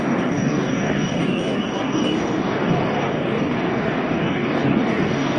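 A G subway train of R68-series cars pulling into the underground station, its wheels and motors making a steady rolling noise on the rails.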